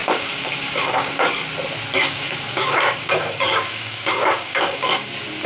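Chopped onions frying in hot oil in a kadai, stirred briskly with a slotted metal spatula: a steady sizzle broken by irregular scraping strokes of the spatula on the pan, about two or three a second.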